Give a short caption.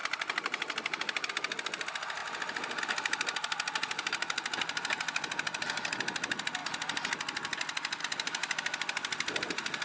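Single-cylinder diesel engine of a two-wheel walking tractor running hard with a rapid, steady knocking beat, under load as it drags a trailer of rice sacks through deep mud.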